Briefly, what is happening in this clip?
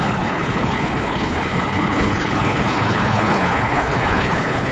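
Aerial ladder fire truck's diesel engine running steadily in the station bay.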